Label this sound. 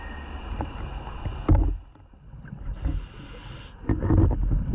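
scuba regulator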